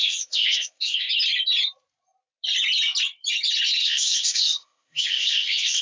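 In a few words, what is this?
budgerigar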